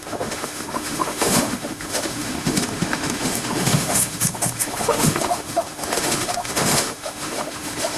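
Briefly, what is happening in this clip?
Guinea pigs chewing cucumber and shuffling through wood-shaving bedding: an irregular, continuous crackle of crunching and rustling clicks.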